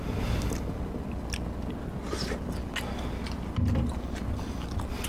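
Close-miked chewing and mouth sounds of a man eating pork belly from kimchi stew: wet smacks and scattered clicks, with a low thump about four seconds in.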